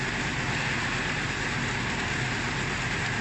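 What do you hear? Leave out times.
Peanut and almond chopping machine running steadily, its reciprocating knife chopper and vibrating grading screen shaking chopped nut particles across a stainless-steel sieve.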